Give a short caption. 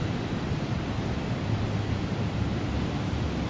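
Steady rushing noise, even from low to high pitch, with no distinct events.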